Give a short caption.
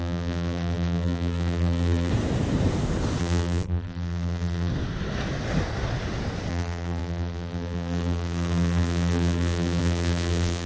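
Wind buffeting the microphone over the steady wash of sea surf.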